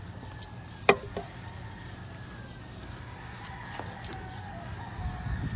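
Birds calling faintly in the background, with one sharp knock about half a second in and a low rumble near the end.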